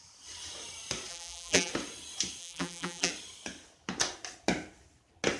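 Seasoned shredded chicken being mixed by hand in a plastic bowl: a string of light, irregular clicks and taps against the bowl.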